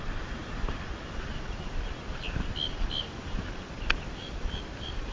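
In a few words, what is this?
bird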